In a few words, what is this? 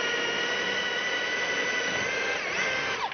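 cordless drill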